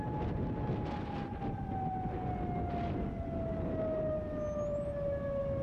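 Federal Signal Modulator 6048 tornado siren sounding one steady tone that, about a second in, begins a slow, even fall in pitch. Heavy wind rumble on the microphone runs underneath.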